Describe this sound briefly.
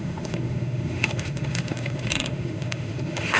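Steel pliers clicking and clinking against a treble hook and a hard-bodied jump-frog rattle lure as the hook is worked free of a snakehead's mouth.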